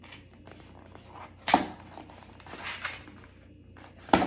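Rolled paper posters being handled, rustling and crinkling, with two sharper, louder crackles: one a bit under two seconds in and one near the end.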